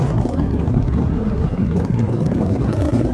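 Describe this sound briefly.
Wind blowing across the camera microphone from a moving car, a loud, steady low rumble with road noise under it.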